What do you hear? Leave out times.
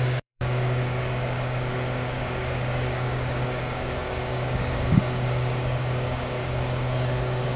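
Flsun i3 3D printer's cooling fans running with a steady hum and a few faint clicks, the print just finished.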